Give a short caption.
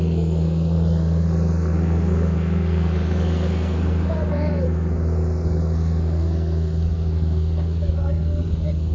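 John Deere farm tractor with a front loader driving past, its engine running at a steady speed.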